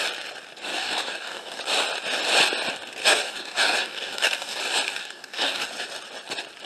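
Footsteps crunching through deep dry leaf litter, about two steps a second, in a steady walking rhythm.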